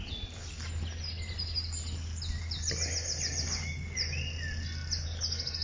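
Several songbirds singing at once, overlapping high chirps and phrases with two fast trills, one a little before halfway and one near the end, over a steady low hum.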